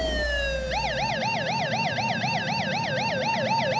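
Police car siren: a slow falling wail that switches about a second in to a fast yelp, rising and falling about four times a second.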